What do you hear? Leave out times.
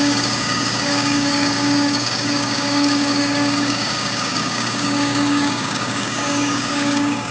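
Horizontal metal-cutting bandsaw sawing through aluminum bar stock under coolant.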